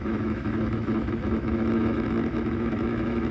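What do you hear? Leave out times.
Arora scooter's engine running steadily under way, with road and wind noise.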